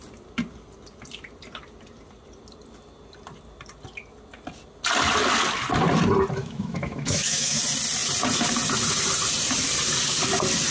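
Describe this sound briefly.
Light scattered clicks and knocks of handling.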